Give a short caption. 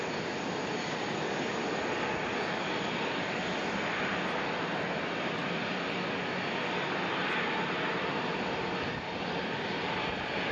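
Airbus A330 airliner's jet engines running at low taxi thrust, a steady rush with a faint high whine.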